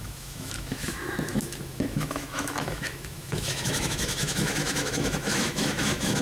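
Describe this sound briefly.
Glued paper pages being rubbed and pressed down by hand, with scattered light clicks and taps.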